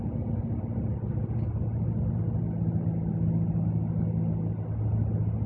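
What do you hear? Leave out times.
Double-decker bus's engine running as the bus drives, heard from on board over the road noise.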